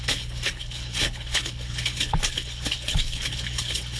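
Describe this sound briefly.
Direct-drive washing machine tumbling a load, heard from inside the drum: a steady motor hum under rapid clattering knocks as the GoPro rolls with the wet laundry against the stainless drum and its lifters.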